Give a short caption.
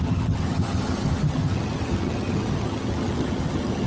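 Outdoor woodland ambience.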